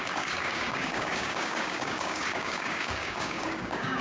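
Audience of schoolchildren and staff applauding: many hands clapping in a dense, steady patter.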